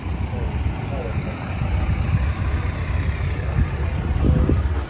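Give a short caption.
Steady low rumble of vehicle engines and street traffic, with indistinct voices in the background.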